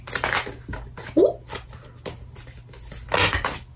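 A deck of tarot cards being shuffled and handled, a quick run of soft card clicks and riffles, with one much louder slap of cards near the end.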